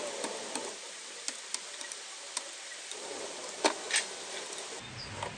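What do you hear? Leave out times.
Sparse small clicks and light scraping of hand tools against the plastic and metal parts of a dismantled chainsaw engine, with a few sharper taps.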